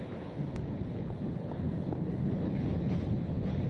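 Hurricane-force wind of Hurricane Katrina blowing hard across the microphone, a loud, steady, low buffeting noise.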